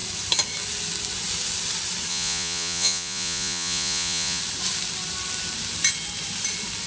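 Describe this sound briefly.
Enoki and shimeji mushrooms sizzling steadily on a hot flat iron griddle.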